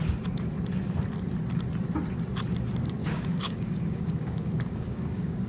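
A cat licking a candy cane, its tongue making small irregular wet clicks and smacks over a steady low hum.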